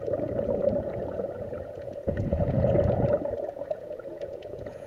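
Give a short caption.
Scuba diver breathing through a regulator underwater: long stretches of bubbling exhalation alternating with a short hissing inhale through the regulator, about four breaths in all.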